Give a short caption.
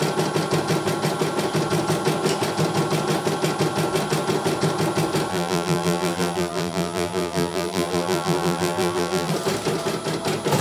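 CNY E900 computerised embroidery machine stitching a design, its needle running in a rapid, even rhythm.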